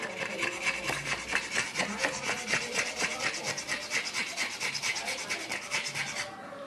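A pug panting rapidly with its tongue out, a fast, even rasping rhythm that stops about six and a half seconds in.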